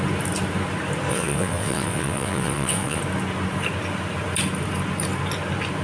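A person eating bakso meatball soup: faint wet chewing and mouth clicks with a few light taps, over a steady low hum.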